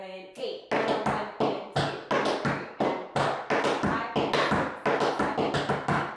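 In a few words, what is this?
tap shoes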